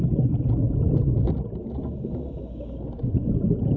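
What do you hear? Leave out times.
Scuba diver breathing through a regulator underwater.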